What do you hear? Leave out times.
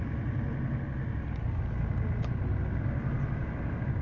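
Mercedes-Benz Citaro city bus engine idling steadily with a low drone while the bus stands at a stop.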